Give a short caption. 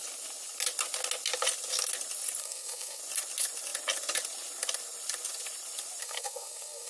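Knife cutting onion and peppers into squares on a cutting board: irregular, sharp taps of the blade striking the board.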